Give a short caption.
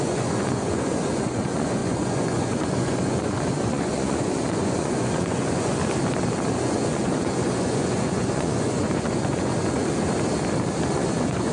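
Brushless electric motor and pusher propeller of a Mini Talon model plane droning steadily in cruising flight, heard from the onboard camera with a constant rush of wind over the airframe and a faint steady high whine.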